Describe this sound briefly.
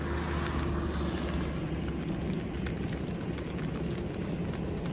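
Road traffic passing a street-side bus stop.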